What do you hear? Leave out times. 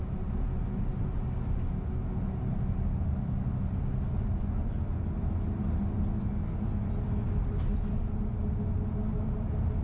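Scania L94UB single-deck bus with Wright Solar body, heard from inside its saloon while under way: a steady diesel engine and road rumble. The engine pitch rises and settles as it pulls, with a few light rattles.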